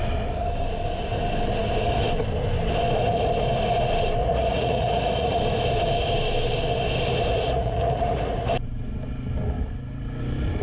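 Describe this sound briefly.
ATV engines running under load off-road, a steady, rough engine hum over low rumble.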